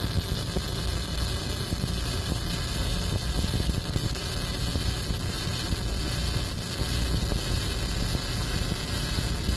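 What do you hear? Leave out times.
Electric welding arc burning without a break while a bead is laid along a metal seam, a steady hiss.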